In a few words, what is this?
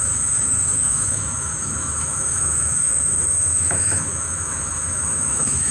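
cricket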